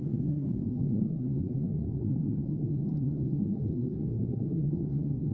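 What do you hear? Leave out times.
Boeing 777-300ER's GE90-115B engines running at climb power, heard from inside the cabin as a steady, deep roar with rushing air, plus a faint steady whine above it.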